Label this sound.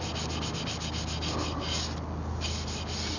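rag rubbing wood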